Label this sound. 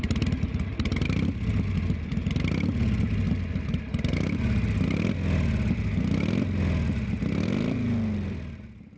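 motorcycle engine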